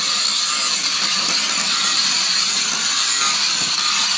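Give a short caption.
Handheld angle grinder running steadily with a polishing disc pressed along the edge of a two-inch granite strip: a continuous, even, high grinding hiss.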